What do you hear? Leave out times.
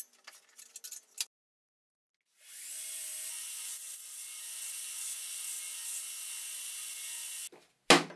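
Belt grinder running with a steel block pressed against its abrasive belt, grinding off rust and old paint, in two stretches.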